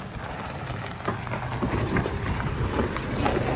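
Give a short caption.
Nissan Xterra's V6 engine running at low revs while it crawls over rock, its tyres crunching and grinding on loose stones with many scattered clicks and knocks.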